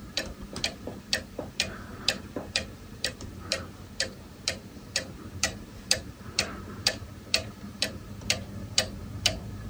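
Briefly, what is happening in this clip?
Cuckoo clock with a 1-day Regula movement, ticking faintly with a steady, even beat.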